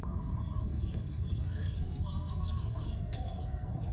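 Birds calling: a high, thin call of four quick, evenly spaced notes, repeated, and lower whistled notes in between, over a steady low rumble.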